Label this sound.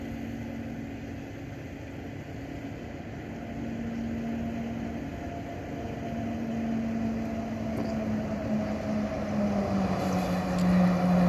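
fire truck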